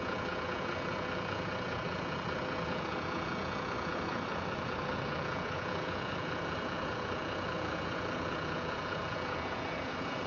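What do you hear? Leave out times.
City buses idling at a stop.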